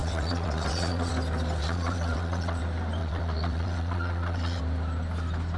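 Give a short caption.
Shantui bulldozer's diesel engine running steadily under load.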